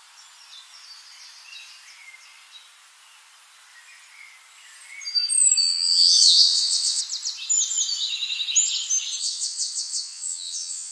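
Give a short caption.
Songbirds singing.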